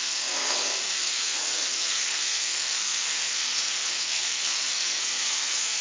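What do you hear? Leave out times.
Compressed-air paint spray gun hissing steadily as it sprays paint onto a car panel.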